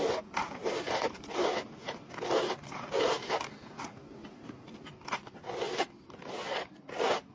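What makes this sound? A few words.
trowel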